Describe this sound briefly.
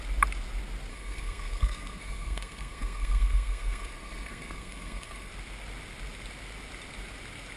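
Low rumble of wind and handling noise on a body-worn action camera as the wearer moves through dry leaf litter, swelling a couple of times.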